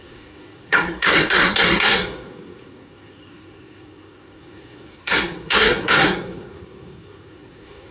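Soft-faced hammer tapping an aluminium workpiece down onto parallels in a milling-machine vise to seat it: five quick taps about a second in, then three more about five seconds in.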